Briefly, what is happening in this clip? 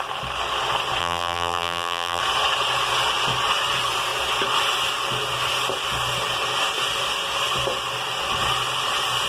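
Chopped tomatoes, green chillies and cabbage sizzling in hot oil in an aluminium pot as they are stirred with a steel spoon. The sizzle is a steady hiss, with a few light scrapes and taps of the spoon against the pot.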